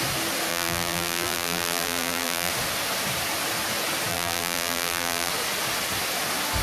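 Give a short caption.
Waterfall plunging down a rock face into a pool: a steady, unbroken rush of falling water.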